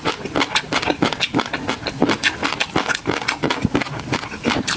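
Close-miked chewing of a mouthful of tobiko (flying-fish roe) with peanut sauce and garlic: a dense, irregular run of small sharp pops and crunches, several a second.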